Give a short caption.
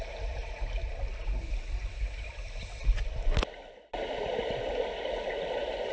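Underwater sound through a camera housing: scuba divers' exhaled regulator bubbles gurgling over a steady muffled water hiss.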